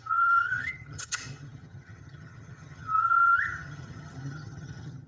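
Indian ringneck parakeet whistling: two loud whistles about three seconds apart, each a held note that sweeps upward at the end, with a single sharp click between them.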